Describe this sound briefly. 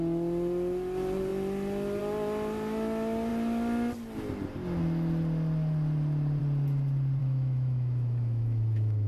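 Turbocharged Honda Prelude four-cylinder engine heard from inside the car on a hard acceleration run.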